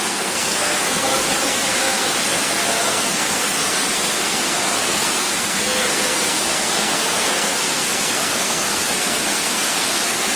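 Steady rushing ambience of an indoor competition swimming pool hall, with no distinct events. Faint distant voices come through now and then.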